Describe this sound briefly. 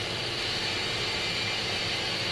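Steady rushing noise of running shop machinery or an air tool, held at an even level.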